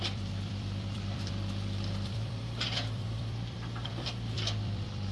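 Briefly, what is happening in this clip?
Heavy tracked excavator diesel engines running steadily during a recovery job, the engine note shifting a few times as the load changes.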